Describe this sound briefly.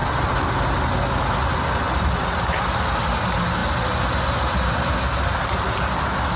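Renault Clio Gordini's engine idling steadily, heard from outside the car.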